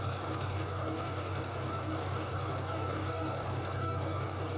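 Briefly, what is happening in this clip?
Singer Fashion Mate 3333 sewing machine stitching a wide zigzag.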